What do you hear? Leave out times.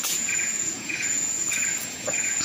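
Insects calling.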